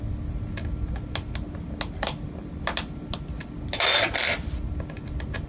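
Light clicks and taps of small plastic and metal laptop parts being handled while an opened Chromebook's battery is worked out, with one brief louder clatter about four seconds in.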